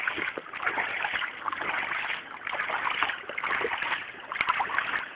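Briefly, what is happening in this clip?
Splashing and wet scraping in irregular bursts as mud and shallow creek water are dug away by hand from a creek bank.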